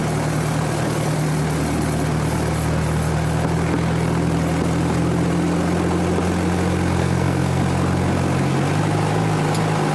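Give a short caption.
Miniature railway locomotive's engine running steadily on the move.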